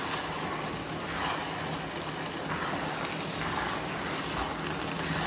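Steady hiss of grated carrots cooking down in a kadhai of nearly dried-off milk over a gas flame, with a few soft strokes as the thick gajrela is stirred.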